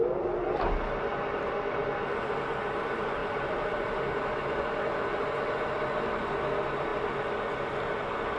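Acra-Turn manual lathe starting up: a rising whine as the spindle comes up to speed within about a second, with two sharp clicks, then the machine running steadily with a hum and several steady gear tones.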